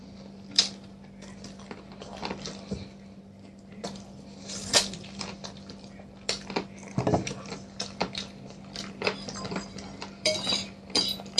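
Close-up eating sounds: chewing and mouth smacks of a man eating fried chicken, then a quick run of clinks from a metal fork against the plate in the last two seconds.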